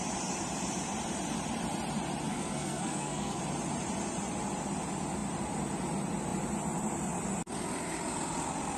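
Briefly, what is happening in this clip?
Jet engines of a twin-engine business jet running as it rolls along the runway: a steady roar with a thin high whine over a strong low rumble.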